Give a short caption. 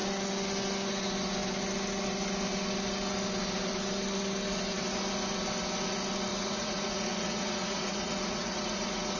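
K&T mill rigged as a lathe, its spindle running.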